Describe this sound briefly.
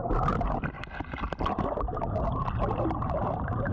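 Muffled underwater sound picked up by an action camera in its waterproof housing: a low rumble and gurgling of water.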